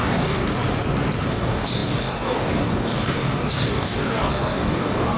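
Basketballs bouncing on a hardwood gym court amid many short, high sneaker squeaks, several a second.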